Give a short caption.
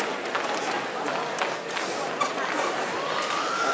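Several people's voices talking and calling out over one another.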